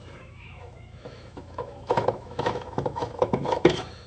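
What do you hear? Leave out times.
Clicks and light knocks of a screwdriver and loose screws against the plastic cabinet of a cassette radio as its back screws are taken out.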